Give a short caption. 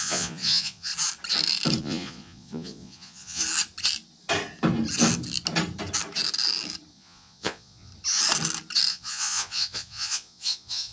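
A black plastic furnace part being handled and worked with tin snips: scattered clicks and scrapes that stop and start.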